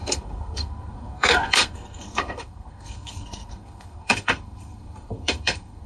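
Light metal clinks and taps as a machined metal plate and its offcut pieces are lifted out of the clamps on a milling machine's rotary table. They come in several quick pairs, the loudest about one and a half seconds in.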